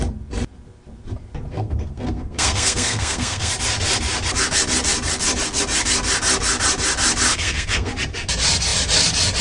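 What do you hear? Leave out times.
A sanding block rubbed rapidly back and forth along the edge of a guitar neck's fretboard, sanding dried superglue gap-filler flush with the fret ends.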